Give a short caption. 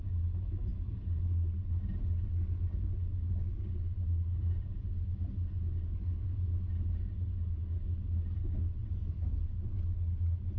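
Steady low rumble of a moving vehicle, heard from inside, with a few faint clicks.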